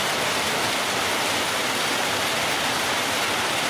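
Steady, even hiss of noise with no breaks or changes.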